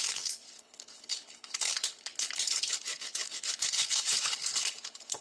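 A knife slicing through a whole onion, with irregular crackles from the dry papery skin and clicks of the blade on the cutting board.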